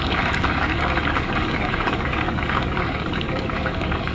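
A crowd applauding, with many hands clapping. It comes up at once and then holds steady.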